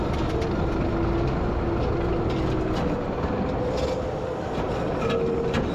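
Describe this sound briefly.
Skid steer engine running under load while its hydraulic power rake's spinning drum churns through dry soil and small sticks, a steady rumble with a constant patter of clicks and rattles from debris hitting the drum.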